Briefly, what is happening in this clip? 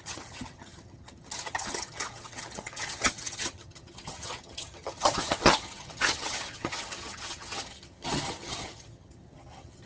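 A cardboard trading-card hobby box being opened and its wrapped card packs handled, with irregular bursts of tearing and crinkling and small clicks.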